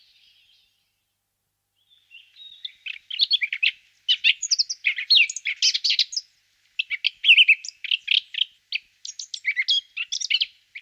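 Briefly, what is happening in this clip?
Eurasian blackcap singing.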